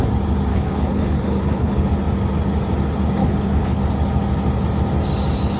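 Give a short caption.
KiHa 48 diesel railcar heard from inside while running: a steady engine drone and wheel rumble, broken by a few brief high-pitched squeals.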